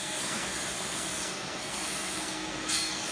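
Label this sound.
factory machinery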